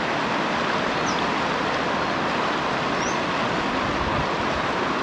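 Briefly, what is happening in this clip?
Steady rush of a fast-flowing river.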